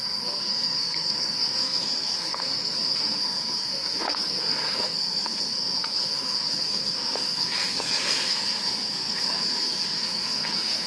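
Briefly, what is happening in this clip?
Insect chorus: a steady high-pitched drone that runs on without a break.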